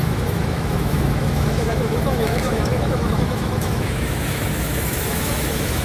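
A steady low rumble of idling lorry engines, with scattered voices talking in the background.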